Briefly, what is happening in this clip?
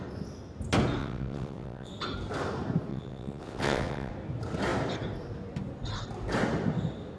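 Squash rally on a glass court.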